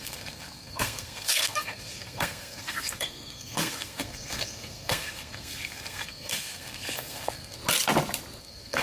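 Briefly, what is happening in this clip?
A blade chopping bamboo.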